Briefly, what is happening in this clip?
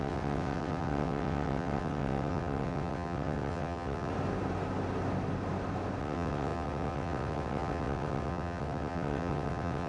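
Steady car road noise heard from inside the cabin while driving at speed: tyre and engine hum under a steady rush.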